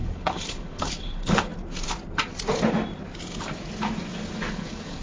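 Small kitchen knife cutting a raw onion held in the hand over a steel plate: crisp, unevenly spaced cuts, about two a second.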